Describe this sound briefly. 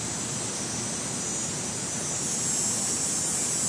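Cicada buzzing.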